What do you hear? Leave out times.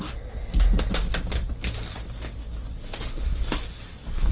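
Plastic shrink wrap being torn off a box and crumpled by hand, crackling in quick clicks, with handling thumps and knocks.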